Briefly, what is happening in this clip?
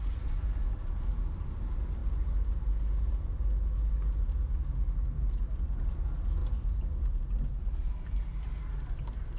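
Car driving on a city road: a steady low rumble of engine and tyres, with scattered small clicks and rattles.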